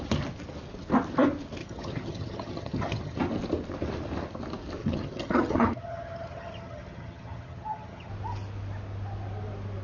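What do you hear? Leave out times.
Domestic ducks and chickens feeding: a run of short, sharp quacks and pecking noises.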